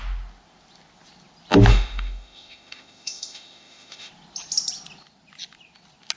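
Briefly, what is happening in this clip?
Wooden mallet striking the back of an axe whose blade is set into a peeled log, driving it in along the line where the log is being split lengthwise.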